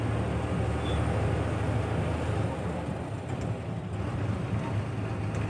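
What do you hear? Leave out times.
Bus engine running steadily under way, with road and tyre noise, heard from inside the cabin.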